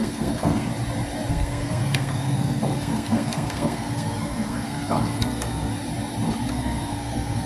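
3D printer running, with a steady hum from its fans and stepper motors and a few faint ticks as the toolhead works over the bed.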